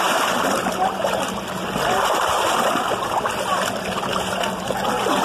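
Muddy liquid sloshing and splashing in a stone tannery vat as a worker treads hides in it, surging loudest near the start and again about two seconds in.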